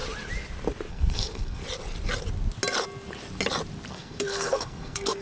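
Metal spatula stirring and scraping thick masala paste in a metal wok, with the paste sizzling. From about three seconds in, the spatula knocks against the wok several times with short ringing clanks.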